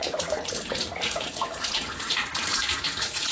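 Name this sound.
wet vac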